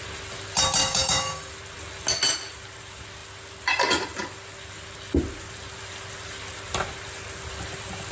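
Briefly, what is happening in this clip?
Wire whisk beating cake batter in a stainless-steel mixing bowl.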